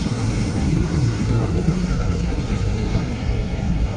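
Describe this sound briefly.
Twin rear-mounted turbofan engines of a business jet running as it moves off down the runway, a broad jet noise that slowly fades as the aircraft draws away.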